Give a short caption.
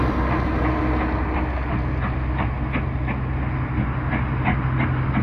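Passenger train hauled by Canadian Pacific 2816, a 4-6-4 Hudson steam locomotive, rolling around a curve.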